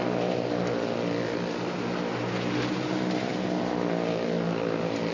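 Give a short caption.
Engines of a small hatchback car and a motorcycle riding around the vertical wooden wall of a well of death: a loud, steady engine drone with several pitches layered together.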